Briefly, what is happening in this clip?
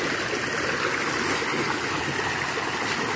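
Small forest stream flowing, a steady rushing babble of water.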